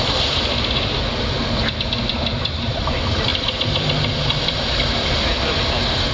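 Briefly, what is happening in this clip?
A sludge/doom metal band playing live through a PA.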